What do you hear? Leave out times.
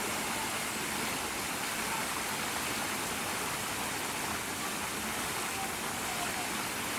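A steady, even hiss of water.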